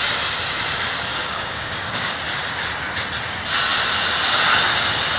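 Double-stack intermodal freight train's well cars rolling past on steel rails: a steady rumble and hiss of wheels on track that grows brighter about two-thirds of the way through.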